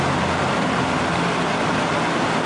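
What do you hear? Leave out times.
Steady rushing background noise with a faint low hum.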